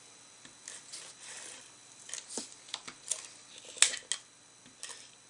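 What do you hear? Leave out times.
An adhesive tape runner drawn in short rasping strokes over the back of patterned paper, with scattered clicks and taps of paper being handled and pressed onto cardstock.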